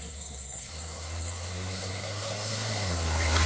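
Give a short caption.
Daihatsu Terios small four-wheel-drive running at low revs on a wet dirt track, its engine pitch stepping up and down.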